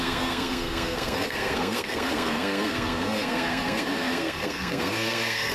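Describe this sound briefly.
250cc motocross bike engine racing on a dirt track, revving up and dropping off over and over. The pitch climbs on the throttle and falls away when it is closed, under a steady noisy rush.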